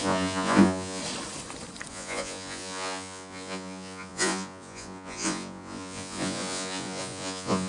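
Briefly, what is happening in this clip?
Goats moving about in a wooden, straw-bedded pen: irregular small knocks, scrapes and rustles of hooves and bodies against boards and straw, a few louder knocks among them.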